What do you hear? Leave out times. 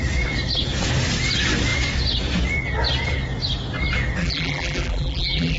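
Small birds chirping over and over in short, falling notes over a steady low hum.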